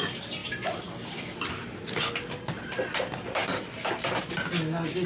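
Close-up eating and food-handling sounds: a string of short wet smacks and clicks, with one sharp click just after the start.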